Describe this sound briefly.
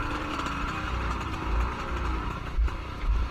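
Off-road vehicle engine revving up and down with the throttle while being ridden.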